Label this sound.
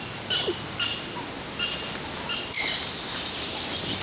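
animal call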